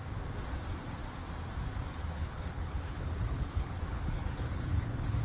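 Outdoor ambience: a steady low rumble of road traffic mixed with wind buffeting the microphone, with a low engine-like hum growing louder near the end.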